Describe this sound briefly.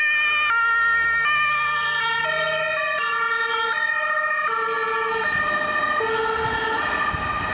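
German two-tone emergency vehicle siren (Martinshorn) from a passing convoy of Red Cross ambulances, alternating steadily between a high and a low tone.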